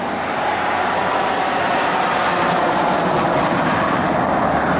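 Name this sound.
vehicle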